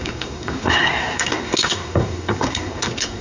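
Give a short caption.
Ratchet wrench clicking in short runs, with sharp metal clicks and clinks, as the oil pump's mounting bolts are torqued down.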